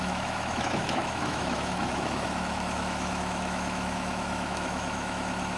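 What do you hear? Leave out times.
The 3.9-litre four-cylinder turbo diesel of a Case 590 Super L backhoe loader running steadily while the backhoe boom, stabilizers and extendable dipper stick are worked, its note shifting in pitch as the hydraulics take load.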